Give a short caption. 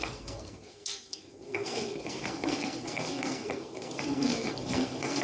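Electric kick scooter rolling slowly over a tiled floor.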